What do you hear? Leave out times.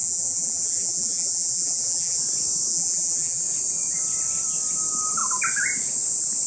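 A steady, high-pitched insect chorus.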